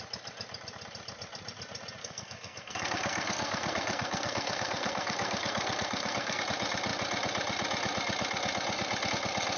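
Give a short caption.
Small single-cylinder diesel engine driving a water pump, running steadily under load as it pumps water out of a pond.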